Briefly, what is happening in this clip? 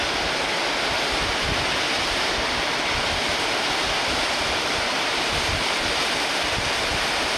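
Tidal bore of the Sélune River advancing over the sand flats: a steady noise of turbulent breaking water and air bubbles trapped in the bore front, growing gradually louder as the bore approaches. Wind buffets the microphone.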